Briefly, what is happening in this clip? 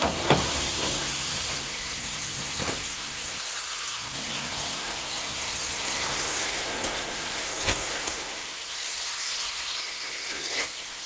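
A small motor running with a grinding, scraping noise.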